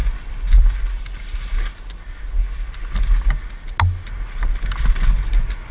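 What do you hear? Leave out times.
Wind buffeting a helmet-mounted action camera while a mountain bike descends rough dirt singletrack, with the uneven low rumble and thumps of the tyres and suspension over roots and rocks.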